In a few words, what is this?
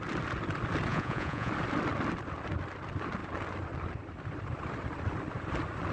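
wind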